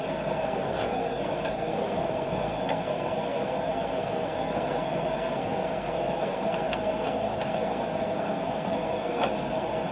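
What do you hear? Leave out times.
Steady background machine hum with one constant whine, and a few faint clicks and taps as metal suspension parts are handled.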